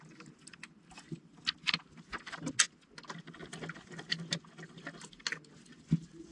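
Irregular small clicks, taps and light scrapes from a housing part being handled and fitted together by hand, with sharper knocks about two and a half seconds in and about six seconds in.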